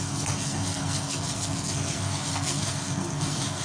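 Wet squishing and crinkling of raw chicken legs being kneaded in marinade by hands in plastic gloves, with an irregular crackle and one sharper click about half a second in, over a faint steady low hum.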